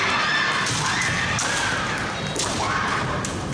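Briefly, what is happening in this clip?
Kendo bout: drawn-out, high-pitched kiai shouts from female fencers, again and again, with sharp clacks of bamboo shinai and thuds of stamping feet.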